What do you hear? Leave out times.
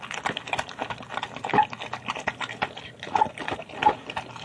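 A dog eating a wet home-cooked meal of chicken, beans, lentils and rice from a bowl.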